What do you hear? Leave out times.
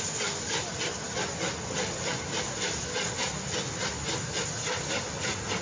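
Bulleid Merchant Navy class steam locomotive 35028 Clan Line hauling a Pullman train: a steady hissing rush of steam and train noise.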